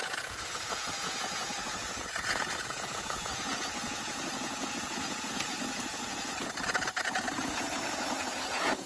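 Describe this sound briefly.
Powered ice auger boring a hole through lake ice, running steadily as it cuts.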